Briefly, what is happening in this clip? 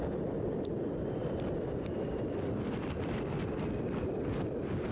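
Steady wind rush on the microphone of a 2007 Triumph Sprint ST 1050 motorcycle cruising at road speed, with the bike's three-cylinder engine running underneath.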